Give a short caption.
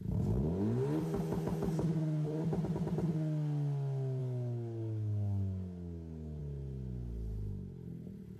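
Honda Civic Si's 1.5-litre turbocharged four-cylinder through an AWE Track Edition exhaust with dual tips.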